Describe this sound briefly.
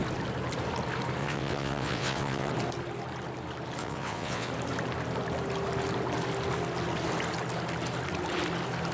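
Harbour ambience: a steady low hum under a constant wash of wind-like noise, with faint scattered clicks.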